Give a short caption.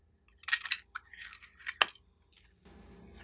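Close-up handling sounds of a small plastic tub of slime being emptied onto a tray of slime.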